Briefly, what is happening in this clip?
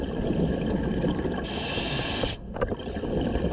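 Scuba diver breathing through a regulator underwater.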